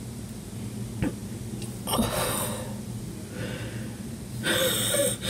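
A woman's breaths and exhales, muffled by the hand held over her nose and mouth, as she reacts in disgust to a rotten-tasting candy: a sudden one about one and a half seconds in, then two louder ones near the end.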